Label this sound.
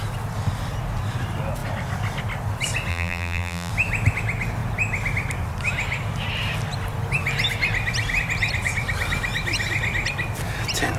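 bird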